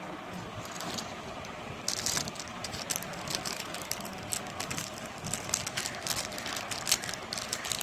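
Plastic jewellery packets rustling and crinkling as they are handled, with a run of short sharp crackles from about two seconds in, over steady background noise.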